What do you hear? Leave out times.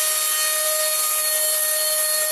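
Electric spray gun switched on.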